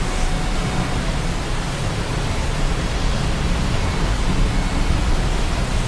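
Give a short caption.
Steady, loud rushing noise with a low rumble underneath.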